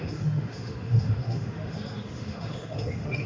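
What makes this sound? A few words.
voices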